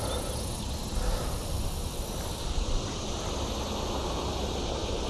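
Outdoor summer background: insects trilling steadily high up over a low rumble. The high trill drops away about two and a half seconds in.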